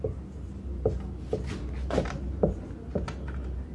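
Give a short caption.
Marker pen writing on a whiteboard: a run of short, irregular strokes and taps as words are written out by hand.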